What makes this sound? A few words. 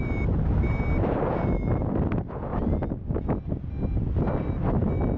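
variometer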